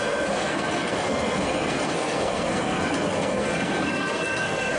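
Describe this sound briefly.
GO Transit bi-level passenger train passing close by over a level crossing.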